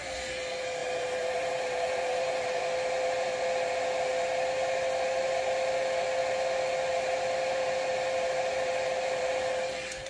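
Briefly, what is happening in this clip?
Handheld heat gun switched on with a click, its fan motor spinning up to a steady whine over the rush of blown air as it shrinks heat-shrink tubing over soldered LED leads.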